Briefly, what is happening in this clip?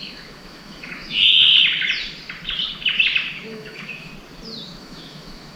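Birds calling.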